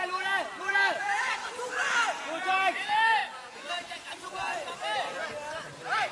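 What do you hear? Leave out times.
Men's voices shouting and calling to one another during play on a small-sided football pitch, well below commentary level.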